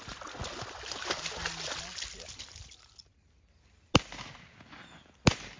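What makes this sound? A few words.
shotgun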